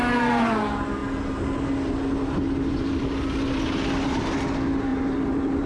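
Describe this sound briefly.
On-board sound of a motorbike cruising along a road: a steady engine hum over heavy wind rumble on the microphone.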